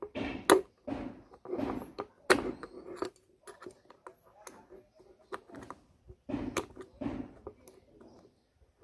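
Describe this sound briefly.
Thin screwdriver prying and scraping at the seal in the hub of a Honda Shine's cast-metal front brake panel, giving irregular sharp metal clicks and taps with short scraping noises between them.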